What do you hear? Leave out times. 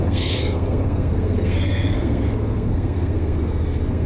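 Royal Enfield Interceptor 650's parallel-twin engine running steadily while riding, with wind and road noise.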